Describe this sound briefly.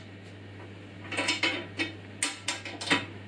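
Irregular metallic clicks and clinks of small parts and hand tools being handled against a Parkside bandsaw's table and housing during assembly, over a faint low steady hum.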